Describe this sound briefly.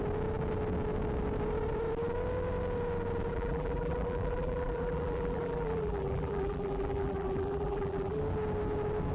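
FPV quadcopter's electric motors and propellers whining steadily in flight.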